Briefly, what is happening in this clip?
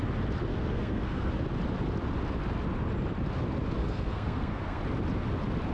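Steady rush of wind and road noise from a car on the move, heaviest in the low end, with no change in level throughout.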